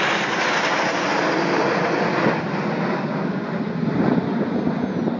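Jet noise from the Red Arrows' formation of BAE Hawk T1 jets flying past overhead: a loud, steady rush whose pitch sinks as the formation passes and moves away.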